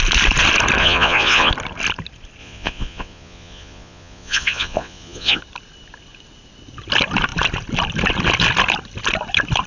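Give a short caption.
Underwater, a diver breathing through a regulator.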